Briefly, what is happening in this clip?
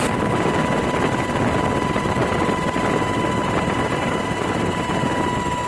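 UH-60 Black Hawk helicopters running close by: a loud, dense rotor and turbine noise with a thin steady whine over it. The level and colour shift abruptly several times.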